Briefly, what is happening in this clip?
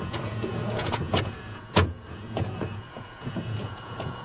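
VCR loading a VHS cassette: a run of clicks and clunks with a motor whirring as the tape is taken in and threaded.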